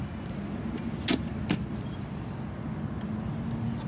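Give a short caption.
Indian Thunder Stroke 116 V-twin motorcycle engine idling with a steady low rumble. Over it come a handful of sharp plastic clicks and taps as the lower fairing vent is handled.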